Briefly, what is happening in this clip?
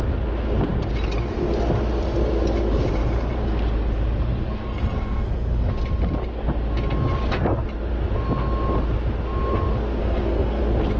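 Tractor engine running steadily under load while pulling a PTO-driven Harley power rake, whose rotating drum churns through loose dirt with scattered clicks and rattles.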